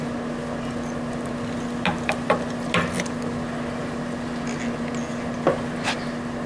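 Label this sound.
hand tools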